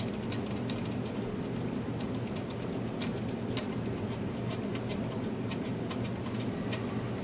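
Light, irregular metallic clicks and ticks as a potentiometer and its small nut are handled and threaded on finger-tight against the aluminium amp chassis, over a steady low hum.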